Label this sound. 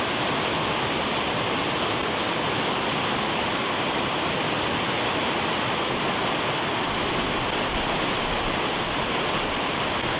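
rushing water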